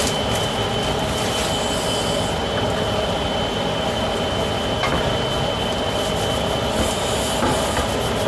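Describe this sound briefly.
A whole sea perch dredged in starch by hand in a stainless steel tray, with a few short knocks of fish and hand against the metal pan.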